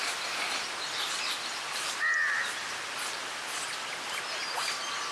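A single crow caw about two seconds in, short and clearly above a faint outdoor background of scattered small bird chirps. A faint, steady, thin high tone begins near the end.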